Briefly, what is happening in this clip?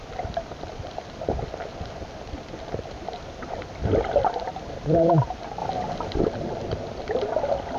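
Muffled underwater sound picked up by a submerged camera: water sloshing and gurgling.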